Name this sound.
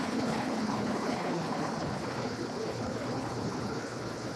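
truck engine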